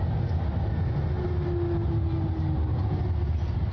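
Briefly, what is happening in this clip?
JR Yamanote Line electric commuter train running, heard from inside the car: a steady rumble and rattle of the wheels on the track.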